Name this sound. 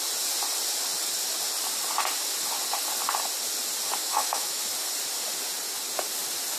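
kitten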